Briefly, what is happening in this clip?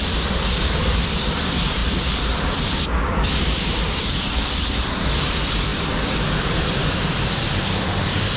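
Steady rushing hiss of a compressed-air paint spray gun over the paint booth's air flow.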